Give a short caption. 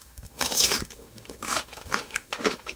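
Close-miked eating sounds from a mouthful of jajangmyeon.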